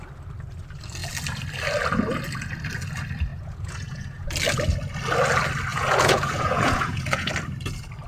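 Water sloshing and splashing against a small wooden outrigger boat's hull, in two rushing swells, the second about four and a half seconds in and louder, over a steady low rumble.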